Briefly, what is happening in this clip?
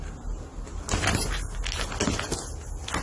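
Rustling and soft irregular knocks as two cats scuffle on a person's lap, paws scrabbling against clothing.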